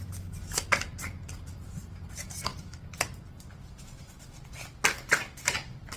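Tarot deck shuffled by hand: a run of quick card flicks and taps, with a louder cluster about a second in and another about five seconds in.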